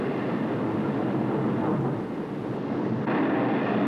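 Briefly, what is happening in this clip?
Rocket motors of ballistic missiles lifting off: a loud, continuous rushing roar. Its tone shifts abruptly at several points.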